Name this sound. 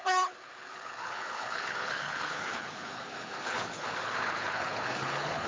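truck horn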